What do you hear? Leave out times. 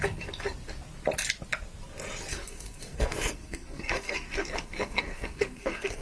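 Close-miked wet chewing and slurping as a person eats food from skewers: a dense run of small wet clicks, smacks and sucking sounds.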